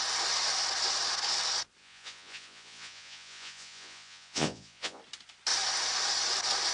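Water running hard from a bathroom tap, turned on for about two seconds, then a brief squeak and a few knocks, then running again near the end and cut off abruptly.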